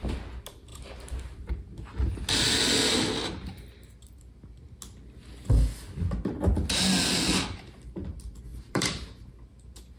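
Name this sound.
cordless drill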